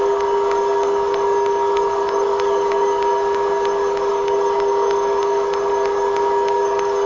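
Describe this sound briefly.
Helicopter running steadily in flight, picked up by a camera mounted on its airframe: a constant-pitched whine over an even rush of noise, with no change in pitch or level.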